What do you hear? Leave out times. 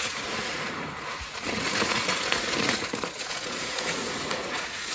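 Hands scooping and squeezing a pile of crushed dry soap fragments mixed with powder, making a steady crunchy crackle, with louder crunches as handfuls are squeezed and pressed.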